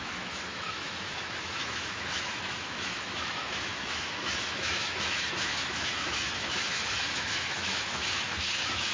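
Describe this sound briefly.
Loaded freight train tank cars rolling past: a steady rumble of steel wheels on rail with a continual clickety-clack of wheels over the rail joints.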